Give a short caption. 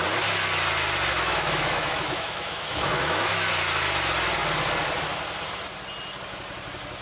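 Brabus valve-controlled exhaust on a Mercedes-Benz G500 4x4² twin-turbo V8, the engine blipped while standing and falling back to idle after each rev.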